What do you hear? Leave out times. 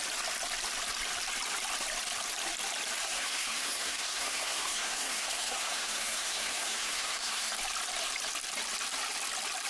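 Running water from a stream, a steady flowing babble with many small splashes and trickles.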